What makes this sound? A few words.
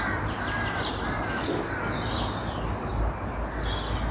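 birds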